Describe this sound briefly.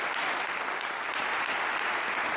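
A large audience applauding, loud and steady, with single sharp claps standing out from the mass.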